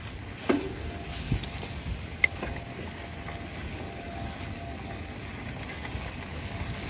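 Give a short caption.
Mountain bike rolling over a rough dirt and gravel trail: steady tyre noise and bike rattle.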